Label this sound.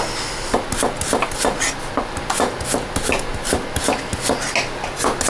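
knife chopping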